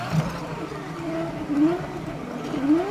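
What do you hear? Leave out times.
A truck cab's engine running steadily in slow traffic.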